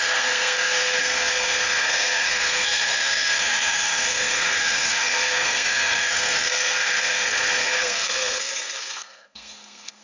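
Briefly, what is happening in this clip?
Band saw cutting through a length of ash log with the bark on.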